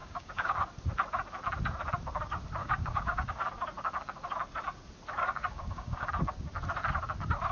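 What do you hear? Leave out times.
A breeding chorus of many wood frogs, clucking croaks overlapping in a dense, unbroken mass, easily taken for crows calling. A low rumble comes and goes beneath it.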